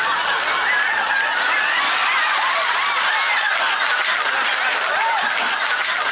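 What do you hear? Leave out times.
Studio audience laughing loudly and without a break, many voices overlapping.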